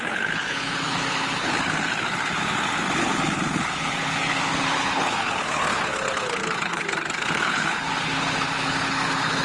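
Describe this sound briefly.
Farm tractor's diesel engine running under load as it hauls a loaded trailer up a muddy slope, its pitch rising and falling a few times.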